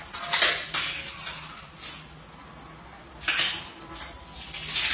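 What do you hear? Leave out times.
Kitchen knife scraping and cutting through a pale vegetable in short, irregularly spaced rasping strokes, with a steady low hum underneath.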